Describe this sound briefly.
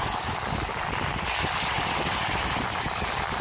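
Small sea waves breaking and washing up a sandy beach, with wind rumbling on the microphone.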